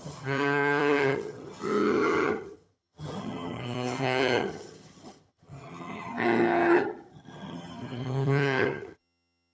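Cow mooing: a run of about five long, drawn-out moos in quick succession, each one to two seconds long with only brief breaks between them, cutting off abruptly near the end.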